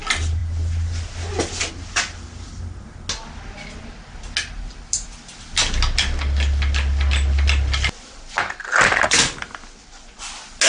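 Scattered clicks and light metal clinks of hand tools on a bicycle's side-pull caliper brake as the brake pad is adjusted. A low hum comes and goes and is loudest for about two seconds past the middle.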